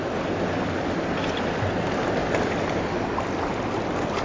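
Rushing river water running through rapids: a steady hiss, with a few faint ticks.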